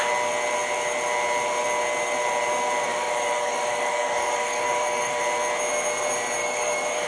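KitchenAid stand mixer with its meat grinder attachment running steadily, grinding seasoned ground pork and beef: a steady motor hum and whine. A sharp knock right at the start.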